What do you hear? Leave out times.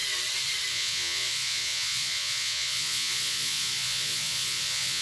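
Plastic K'nex mechanism running: a K'nex motor turning gears and a chain drive, giving a steady whir with a wavering whine and plastic rattle.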